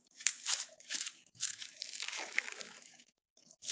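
Blue slime mixed with white rice being stretched and squeezed by hand, giving irregular crunchy crackles in short bursts with brief pauses between them.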